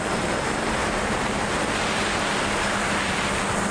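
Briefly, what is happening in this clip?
DJI Phantom quadcopter's motors and propellers running in flight, a loud steady buzz with a low hum underneath, picked up close by a camera carried on the drone itself.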